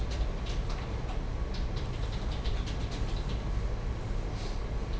Oxford Brookes University, Gypsy Lane, Oxford - Brookes Library Quiet Space
Short 10-minute meditation in the 'Silent Space' of the library at Oxford Brookes University (spaced pair of Sennheiser 8020s with SD MixPre6).
Oxford, UK, 4 February 2019, ~15:00